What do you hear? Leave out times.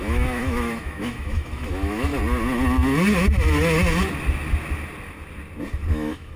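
2005 Yamaha YZ125's 125cc single-cylinder two-stroke engine, ridden hard along a tight trail, its revs rising and falling over and over as the throttle is worked. Sharp knocks sound now and then over a low rumble.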